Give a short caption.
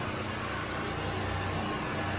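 An engine running steadily, a continuous low hum whose pitch shifts up and down now and then.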